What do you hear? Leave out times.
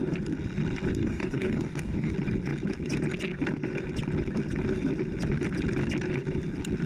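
Wind buffeting an action camera mounted on a mountain bike's handlebars during a fast descent on a rough dirt trail. Steady rumbling noise, with many quick rattles and knocks from the bike over bumps.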